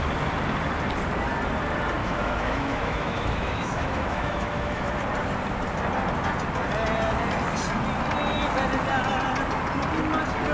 Ligovsky Ave, Sankt-Peterburg, Russia - Walking along Ligovksy Avenue
Walking along Ligovksy Avenue in the afternoon with a Zoom H4N Pro, recording traffic, passersby and shops holding horizontally pointing in front of me
Северо-Западный федеральный округ, Россия, November 2019